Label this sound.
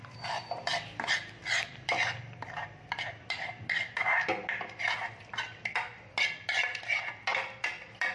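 stirring pot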